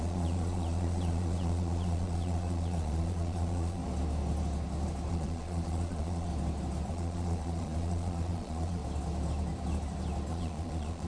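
LSX 376 V8 with long-tube headers, a 3-inch Y-pipe and a Magnaflow 12267 muffler idling steadily, a deep exhaust rumble heard from behind the car.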